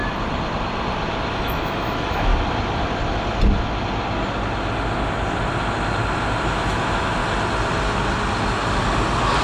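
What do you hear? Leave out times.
Large farm tractor diesel engines.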